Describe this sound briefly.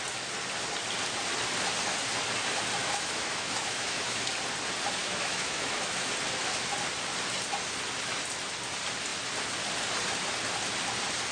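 Heavy rain pouring down steadily, a dense even wash of drops on leaves and surfaces.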